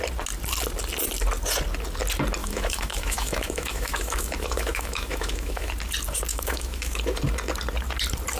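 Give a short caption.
Close-miked chewing and biting of black bean noodles and glazed fried chicken, with frequent sharp mouth clicks and smacks. A steady low hum sits underneath.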